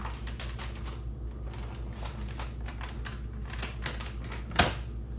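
Plastic pouch of sun-dried tomatoes being handled: a run of small, irregular clicks and crinkles, with one sharper click about four and a half seconds in.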